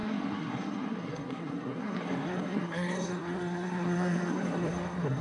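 An engine running steadily at a constant speed, with a sharp click about three seconds in.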